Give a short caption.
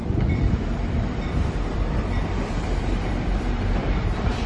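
New Jersey Transit commuter train of multilevel coaches rolling past with a steady rumble and clatter of wheels on rail.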